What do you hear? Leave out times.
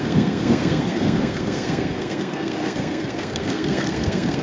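Mountain bike rolling over a loose sandy dirt track: steady tyre noise with small rattles and ticks from the bike, mixed with wind on the microphone.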